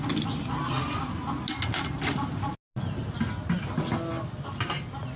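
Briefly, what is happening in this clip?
Metal tongs and an aluminium steamer tray and lid clinking and clattering, a string of sharp metallic knocks as food is loaded into the steamer.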